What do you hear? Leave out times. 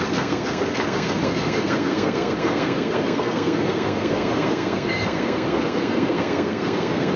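Frisco 1630, a Baldwin 2-10-0 Decapod steam locomotive, working with irregular clanks and hiss.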